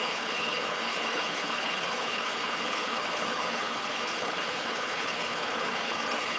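Crosfield 6250 Magnascan drum scanner running mid-scan: its spinning drum and motors make a steady mechanical whir with several steady whining tones.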